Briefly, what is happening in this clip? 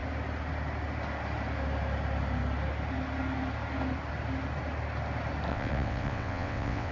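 Caterpillar 963 track loader's diesel engine running steadily under load while it pushes over trees and brush, with a few brief knocks.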